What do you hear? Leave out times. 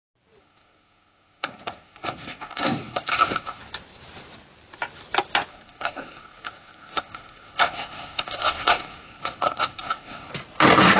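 Handling noises on a workbench: a circuit board, tools and multimeter probe leads being picked up, moved and set down, with scattered light clicks and knocks.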